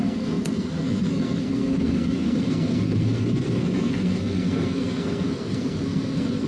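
Low steady rumble of background noise, with one sharp click about half a second in as a lighter is struck to light a candle.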